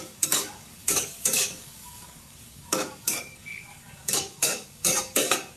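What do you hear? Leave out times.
Metal spatula scraping and clacking against a frying pan as sliced luffa and other vegetables are stir-fried, over a steady sizzle.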